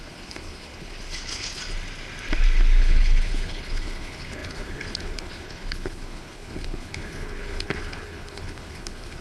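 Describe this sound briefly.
Detachable chairlift with the chair passing over a tower.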